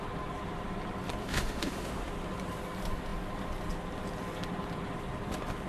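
A whiteboard duster wiping marker writing off a whiteboard: light rubbing and a few soft taps against the board, mostly in the middle. Under it runs a steady room hum with a faint whine.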